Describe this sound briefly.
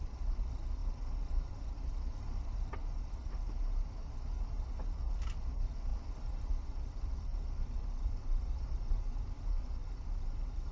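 Car driving slowly, a steady low rumble of tyres and engine heard from inside the cabin, with a few faint clicks.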